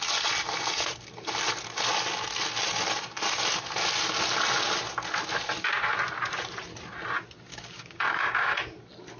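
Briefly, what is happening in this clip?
Tissue paper crinkling and rustling as it is unwrapped by hand.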